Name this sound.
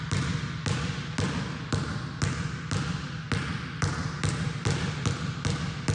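basketball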